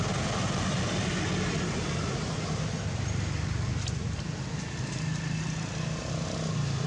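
A steady low engine hum runs throughout, with a single short click about three and a half seconds in.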